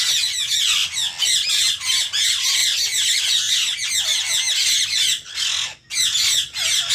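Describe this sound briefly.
Indian ringneck parakeets squawking and chattering in rapid, shrill, high calls.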